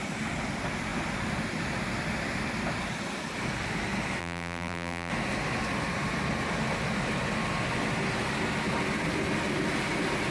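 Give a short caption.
Rotary drum (trommel) screen of a dredged-sand washing plant turning, with slurry washing through it onto the sluice boards.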